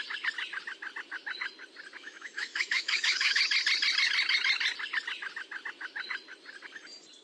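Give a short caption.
Woodpecker calls: five separate, ringing, arched calls.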